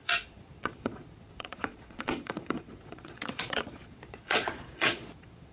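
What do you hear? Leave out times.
Clicks, taps and knocks of a Coca-Cola Lip Smacker lip balm tin and its plastic lip balm tubes being handled: the lid coming off and tubes knocking together as they are picked out.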